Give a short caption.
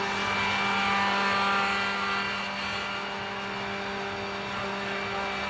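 Andreoni Standard 12 multi-spindle copy-milling machine (woodworking pantograph) running: the spindle motors hum and whine steadily while the cutters rout wooden blanks.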